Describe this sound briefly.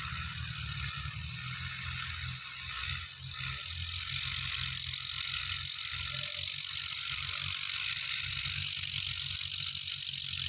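Massey Ferguson 185 tractor's diesel engine running steadily with its rotary tiller attached, heard at a distance under a strong, even hiss.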